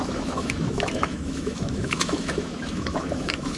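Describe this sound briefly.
Small clicks and knocks of hands working with fishing line, rope and a fish aboard a small fishing boat, over a steady low rumble of wind and water.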